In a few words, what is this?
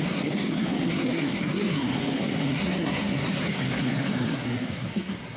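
train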